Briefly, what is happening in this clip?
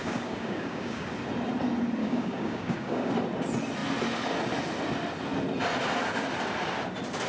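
Loaded freight flat wagons rolling past close by: a steady rumble and clatter of steel wheels on rail, broken by frequent clicks over the rail joints.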